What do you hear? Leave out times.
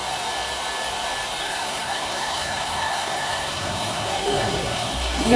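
Handheld hair dryer blowing steadily on its cool setting, held at a distance to dry the crackle medium and fresh chalk paint so the paint cracks. It runs with an even rush of air and a faint steady motor whine.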